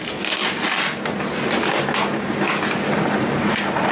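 Handling noises: a large sheet of paper or film rustling as it is moved over a laptop display panel, with a few short scrapes and taps.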